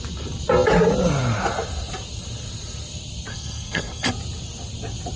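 Hand-work on tractor hydraulic hose fittings: a loud metal clank with a short falling squeal about a second in, then a few lighter clicks, as the hoses are connected.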